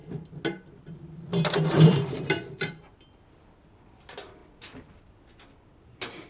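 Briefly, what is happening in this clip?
Metal cart parts being handled.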